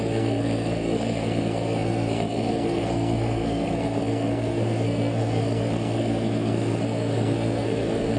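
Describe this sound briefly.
Engine of a small 120-class youth racing snowmobile running at high, nearly steady revs under racing throttle. The pitch dips briefly a few times as the throttle eases.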